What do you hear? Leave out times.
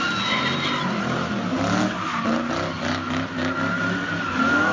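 Cars doing burnouts and donuts: tyres squealing with a wavering pitch over engines revving up and down in repeated surges.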